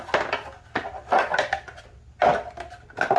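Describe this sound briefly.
Onewheel Pint's hard plastic fender being fitted over the tire and pushed into place against the board's frame: a string of irregular clicks, knocks and scrapes.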